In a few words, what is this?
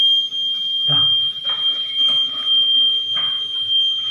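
equipment alarm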